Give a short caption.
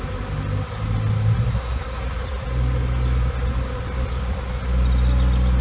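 Honeybee swarm humming steadily as it clusters on and moves into a straw skep.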